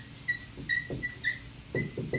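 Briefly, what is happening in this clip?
Dry-erase marker writing on a whiteboard.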